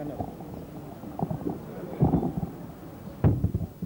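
Low murmur of voices in a small room, with two sharp knocks or thumps about two and three and a half seconds in, as people move about close to the microphone.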